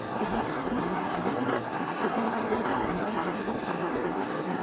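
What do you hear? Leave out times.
Pole-pig high-voltage transformer powered up and feeding a TV flyback transformer, giving a loud, steady electrical buzz. The flyback is not arcing or burning; it holds up under the voltage.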